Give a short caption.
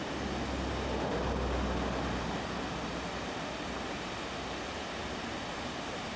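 Waterfalls pouring over mossy rock ledges.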